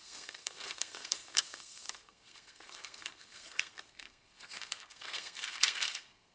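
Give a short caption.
Sheet of parchment baking paper being lifted, folded and laid down, crinkling and rustling in irregular bursts.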